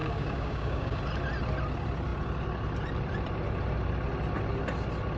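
Tow truck's engine idling, a steady low rumble, with a sharp click about two and a half seconds in and another near the end.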